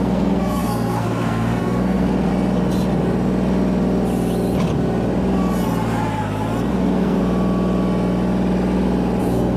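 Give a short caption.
Kubota L2501 tractor's three-cylinder diesel engine running hard under load as its front loader pushes over a tree.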